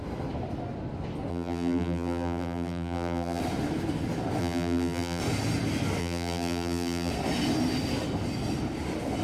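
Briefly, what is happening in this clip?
Double-deck electric suburban trains moving slowly through the station tracks: steady rolling and running noise, with steel wheels squealing in a high pitch that comes and goes.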